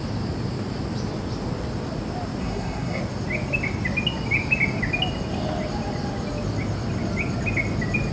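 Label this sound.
bulbul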